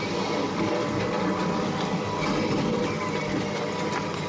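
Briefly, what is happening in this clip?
Clicks and knocks of hands setting up a rust-removal electrolysis bath: a rusty hatchet head in a plastic tub of washing-soda water, with metal alligator clamps clipped onto the head and the steel anode.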